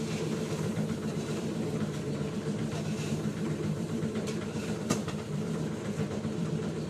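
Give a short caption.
Dry rice paddy being scraped and pushed across a dirt yard, a hissing rustle that comes in stretches.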